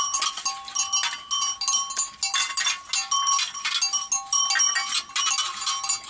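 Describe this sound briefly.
Two shepherd dogs lapping and chewing their food from metal bowls: a steady run of quick wet clicks and slurps, with now and then a clink of the bowl. A steady high ringing tone sounds underneath.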